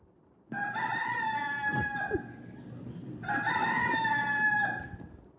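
Recorded rooster crowing twice, each crow a long call of about two seconds, played through a small portable speaker.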